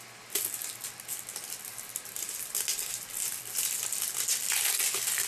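Plastic wrapping being torn and crinkled by hand, a card box or pack being unwrapped. The crackling starts about half a second in, grows denser and louder in the second half, and thins out near the end.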